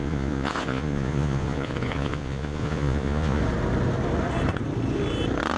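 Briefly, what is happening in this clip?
Motorcycle engines of a large group ride running together, heard from the rider's helmet with wind buffeting the microphone and short knocks and clatter.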